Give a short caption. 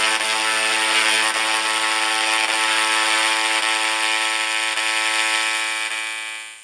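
Dual-resonant solid-state Tesla coil (DRSSTC) firing long sparks with a loud, crackling buzz.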